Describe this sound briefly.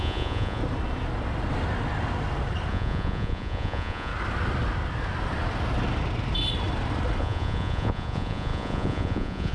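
Road traffic heard from a moving vehicle: a steady low rumble of engine and road noise, with vehicle horns tooting several times.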